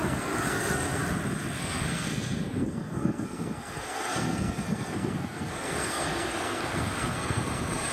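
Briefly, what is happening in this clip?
Large-scale RC Mi-24 helicopter in flight, its Pahl Taurus two-stage turbine giving a steady high whine over the chop of its five-blade main rotor.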